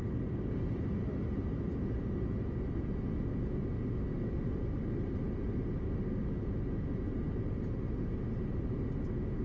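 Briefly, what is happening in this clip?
Steady cabin noise inside a Bombardier CRJ-900 regional jet in flight: a deep rumble of airflow and the rear-mounted GE CF34 turbofans, with a constant high whine over it.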